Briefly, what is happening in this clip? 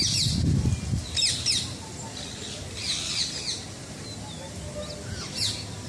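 Parrots and a woodpecker giving repeated bursts of rapid, high-pitched calls: alarm and mobbing calls at land monitors climbing their coconut tree.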